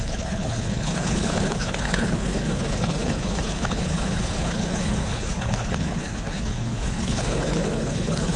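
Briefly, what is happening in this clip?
Go-kart engine running hard at racing speed, heard from on board the kart, at a steady level throughout.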